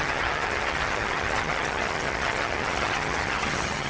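Large audience applauding, a steady wash of clapping that slowly dies away near the end.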